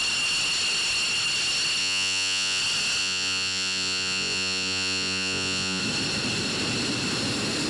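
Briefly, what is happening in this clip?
The twin turbofan engines of an F-15 Eagle run with a loud, steady, high whine as the fighter rolls along the runway.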